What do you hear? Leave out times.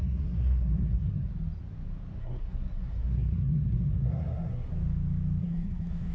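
Car engine running steadily at low revs with a low hum.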